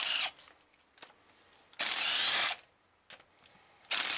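A hand-held power tool, such as a cordless ratchet or impact driver, runs in three short bursts about two seconds apart, each under a second long, backing out bolts on the engine. Its whine rises in pitch within each burst.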